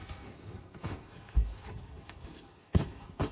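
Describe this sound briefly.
Curtain being hung on a camper's curtain track.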